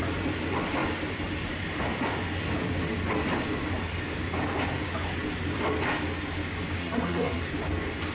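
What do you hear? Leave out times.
Toyama Chihou Railway 14760 series electric train running, heard from inside the car. There is a steady low hum of motor and wheel noise with scattered rail-joint clicks.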